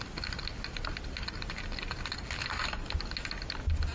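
Rapid, irregular clicking and crackling as live fish and spiny lobsters are tipped out of a mesh net bag into a plastic basin, their wet shells, legs and fins scratching and tapping against each other and the basin. One dull low bump comes near the end.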